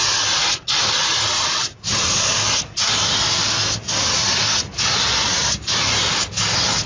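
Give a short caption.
Gravity-feed air spray gun spraying paint.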